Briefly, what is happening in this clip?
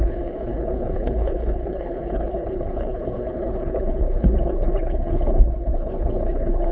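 Boat engine running steadily, heard underwater through a waterproof camera housing: a constant hum made of several held tones, with scattered faint clicks and pops.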